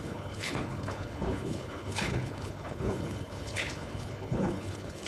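Gloved hands pinching pieces off a log of soft yeast dough and setting them down on a wooden tabletop: short handling sounds about every second and a half, with soft knocks on the table between them.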